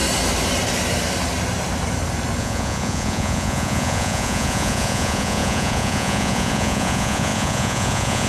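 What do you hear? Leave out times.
A 2005 Freightliner Columbia semi truck's Detroit Diesel Series 60 14.0 L inline-six turbo diesel running at a steady, even speed.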